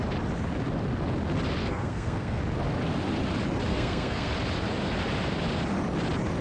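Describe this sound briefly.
Suzuki DR650 RSE's single-cylinder four-stroke engine running steadily at road speed, largely buried under wind buffeting the microphone.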